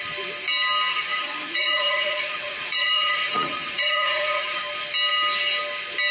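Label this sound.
steam locomotive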